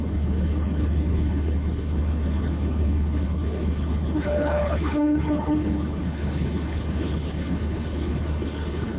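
WDM3A diesel locomotive's ALCO 16-cylinder engine running with a steady low rumble as it hauls the train slowly in. Its air horn sounds twice: a broken blast of about two seconds roughly four and a half seconds in, and another near the end.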